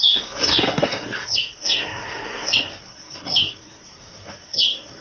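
A small bird chirping over and over: short, quickly falling chirps, roughly one or two a second.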